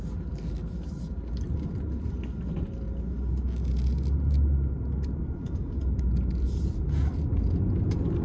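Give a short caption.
2001 Audi 2.7T twin-turbo V6 heard from inside the cabin, pulling under acceleration over a low road rumble.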